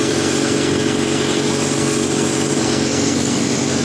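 Steady drone of the plasma-spraying booth's equipment running, with several steady low tones over a constant rushing noise.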